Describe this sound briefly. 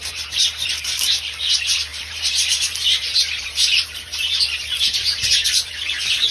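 Budgerigars chirping over and over in short, high calls, scattered through the whole stretch.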